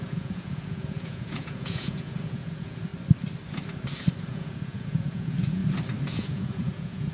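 GammTech VVF vertical form-fill-seal machine cycling on PVA detergent pouches. A short hiss of exhausting compressed air from its pneumatic cylinders comes about every two seconds, four times, over a steady low machine hum. A single sharp click comes near the middle.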